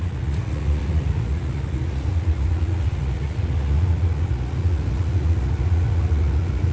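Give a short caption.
Diesel locomotive of an express train pulling into a station.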